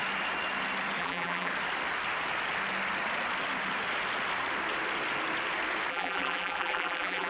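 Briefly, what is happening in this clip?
A large concert audience applauding and cheering steadily.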